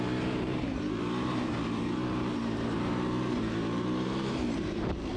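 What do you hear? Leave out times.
Kawasaki KFX 700 ATV's V-twin engine under way, revving up and easing off again and again as the throttle is worked.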